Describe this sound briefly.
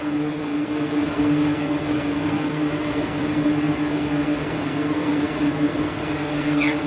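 Alexandrine parakeets giving short, sharp squawks now and then, a dozen or so scattered calls that sweep quickly in pitch.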